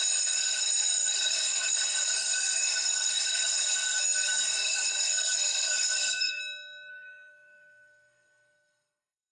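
School bell ringing rapidly and without a break, then stopping about six seconds in, its tone ringing on and fading away over the next two seconds or so.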